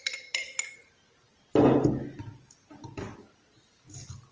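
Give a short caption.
A spoon clinking against a glass jar while scooping baking soda.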